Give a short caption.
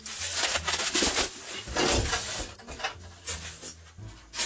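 Plastic wrapping crinkling and styrofoam packing scraping and rubbing as a benchtop band saw is lifted out of its box.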